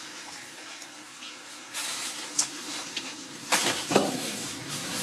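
Plastic bags and trash crinkling and rustling as they are moved about in a dumpster, setting in about two seconds in, with a few louder crackles near the end.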